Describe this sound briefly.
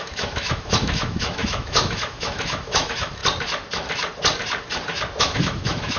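Vintage Lister stationary engine running on its own.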